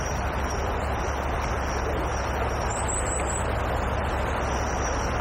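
Steady rush of shallow river water flowing over gravel, with thin, high-pitched bird calls coming and going over it.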